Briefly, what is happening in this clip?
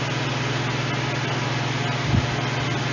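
A steady low hum with a hiss over it.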